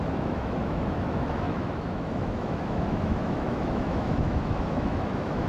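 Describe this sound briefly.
Large ocean waves breaking in a steady, noisy wash, with wind rumbling on the microphone.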